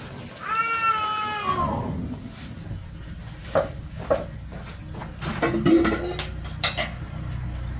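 A cat meowing: one drawn-out meow falling in pitch about a second in. It is followed by scattered knocks and clatters, the loudest around six seconds in.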